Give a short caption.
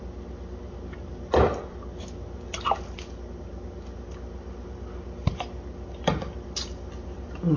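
Close-up chewing of crispy breaded fried fish.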